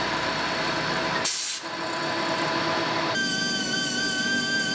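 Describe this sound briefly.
Milling machine running.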